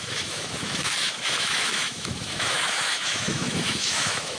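Skis scraping and swishing over packed snow through a series of turns, a hissing swish about every second, sped up to double speed.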